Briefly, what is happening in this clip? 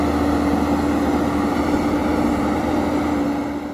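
Steady engine running, a low drone with a constant hum over it, like heavy construction machinery.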